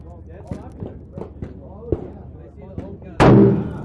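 A single shot from a Winchester XPR bolt-action hunting rifle about three and a half seconds in. It is a sharp, loud report that echoes and dies away over about half a second.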